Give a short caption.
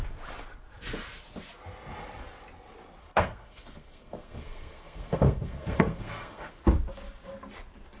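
Wooden camper furniture panels being lifted and handled in a small cabin. Several separate knocks and thumps sound over quieter rustling.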